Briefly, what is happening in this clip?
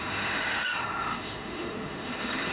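Light scratching of a white marker drawing lines on a rusty steel circular saw blade.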